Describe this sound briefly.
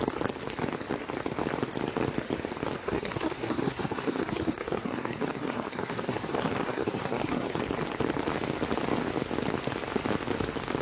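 Heavy monsoon rain falling steadily, a dense patter of drops.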